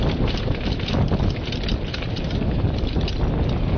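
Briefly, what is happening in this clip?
Mountain bike ridden down a rocky dirt trail, heard from a camera on the rider: wind buffeting the microphone over a steady low rumble of tyres on dirt and stones, with frequent sharp clicks and rattles from the bike jolting over the rough ground.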